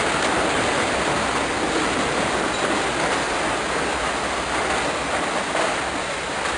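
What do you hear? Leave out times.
Steady rushing noise, with a few faint clicks as the ignition lock cylinder is handled and drawn out of the steering column.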